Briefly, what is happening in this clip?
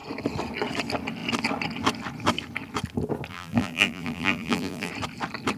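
Close-miked eating of instant ramen.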